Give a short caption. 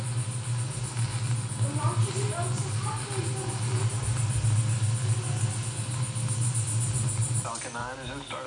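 A steady low rumble with a hiss over it, playing from the launch livestream on a computer.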